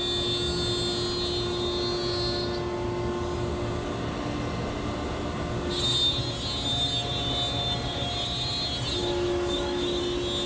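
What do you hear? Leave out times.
Router mounted in a router table running steadily at speed, its straight bit cutting a quarter-inch groove in hardwood stock pushed along the fence. A steady whine sits over the cutting noise, and a higher whine comes and goes several times as the load on the bit changes.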